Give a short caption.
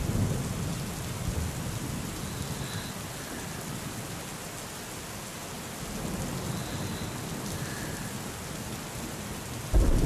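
Thunderstorm.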